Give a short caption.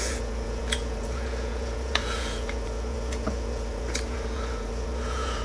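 A few light clicks and soft wet rustles of chopsticks lifting ramen noodles into a small plastic container. A room air conditioner hums steadily underneath.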